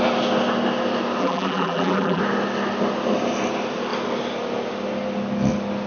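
Boatyard travel lift's engine running steadily, a constant hum, with a single brief knock near the end.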